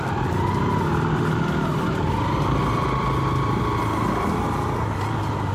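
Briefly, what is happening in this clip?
Several motorcycle engines running at low speed in slow traffic, a steady low rumble with pitch rising and falling a little as throttles open and close.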